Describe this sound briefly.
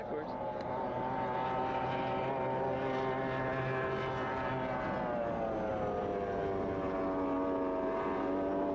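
A motorboat engine running steadily.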